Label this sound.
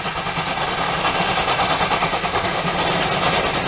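steam train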